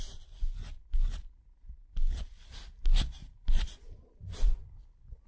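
Scratchy strokes on paper, about ten short swipes roughly every half second, with a few short clicks near the end.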